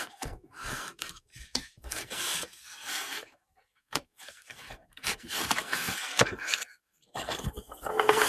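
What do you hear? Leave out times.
Packaging being handled during an unboxing: stop-and-start scraping and rubbing, with sharp clicks in between.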